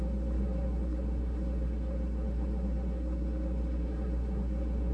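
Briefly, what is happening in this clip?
Steady low electrical mains hum, buzzy with many overtones and unchanging.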